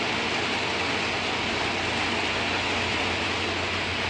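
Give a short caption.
HO scale Athearn Blue Box KCS GP40 model locomotive running with its freight cars: a steady whirring hiss of the motor and wheels on the track.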